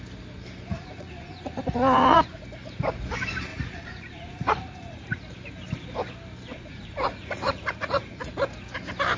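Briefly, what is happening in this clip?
A flock of backyard chickens clucking as they forage.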